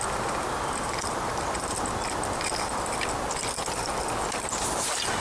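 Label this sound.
background noise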